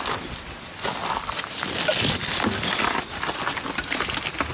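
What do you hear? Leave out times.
Rustling and small clicks of someone climbing out of a car's back seat.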